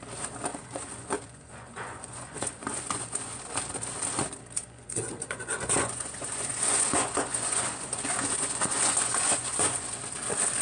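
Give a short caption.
A taped plastic shipping bag crinkling and crackling as it is handled and pulled open, with irregular rustles and small clicks.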